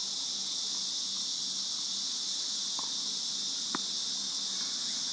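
Steady high-pitched drone of insects, with two short sharp knocks from a tennis ball being struck: a faint one just after the start and a louder one about three and a half seconds in.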